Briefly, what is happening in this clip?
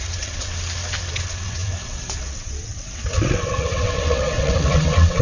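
An elephant's call.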